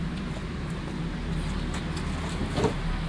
at the terminus of line 1, waiting, browsing around
(Sony PCM D50, OKM2)
Oberösterreich, Österreich, 7 September 2020, ~20:00